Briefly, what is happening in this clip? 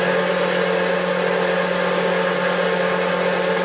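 Wood lathe running at a steady speed with a constant motor hum and whine.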